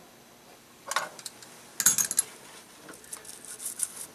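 Wrench clinking on the brass regulator fitting of an acetylene tank as it is loosened to make a leak, with a short hiss about two seconds in. Then a toothbrush scrubs soapy water onto the fitting, a light scratchy crackle.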